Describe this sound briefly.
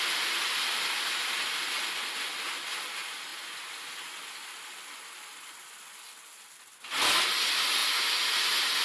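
Wooden slat belt of a dog slatmill spinning freely on its rollers, a steady rushing whir that fades as the belt coasts down.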